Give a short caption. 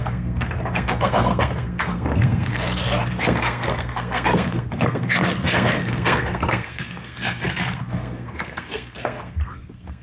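Dogs panting among a litter of two-week-old puppies, with irregular scratching and shuffling.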